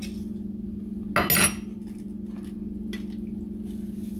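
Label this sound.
cutlery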